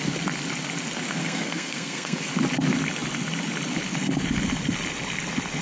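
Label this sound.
water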